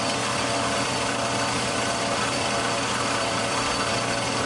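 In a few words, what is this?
metal lathe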